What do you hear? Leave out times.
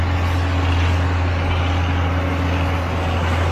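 John Deere tractor's engine running steadily as it pulls a wheel hay rake past, with the rustle of the rake wheels sweeping through the cut hay.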